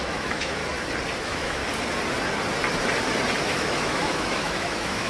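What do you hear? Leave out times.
Steady rushing noise of wind on the open seaside tower.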